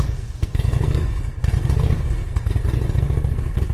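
Motorcycle engine catching and settling into a steady, pulsing idle.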